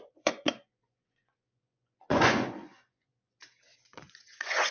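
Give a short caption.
An Upper Deck The Cup hockey card box being opened by hand: irregular bursts of tearing and crinkling as its wrapping and cardboard are pulled apart.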